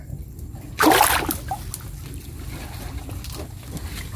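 A single short splash of water about a second in, over faint water noise.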